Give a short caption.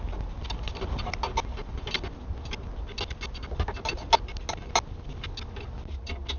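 Coil spring compressor being fitted to a strut's coil spring.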